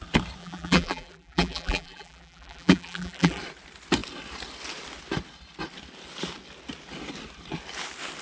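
A long-handled digging tool with a metal blade chopping repeatedly into stony soil and dry leaves, digging out a tarantula burrow: a series of sharp, irregular strikes, the strongest about half a second in and about two and a half seconds in.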